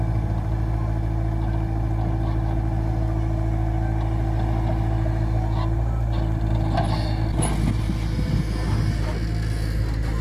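Diesel engine of a backhoe loader running steadily at idle, a constant low hum. A few faint knocks come about seven seconds in.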